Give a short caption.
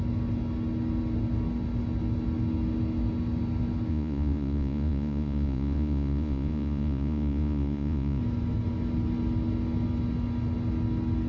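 Steady engine drone and hum inside a jet airliner's cabin as it climbs after takeoff.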